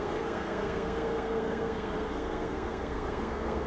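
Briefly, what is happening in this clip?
A car engine running steadily at low speed, with a low rumble.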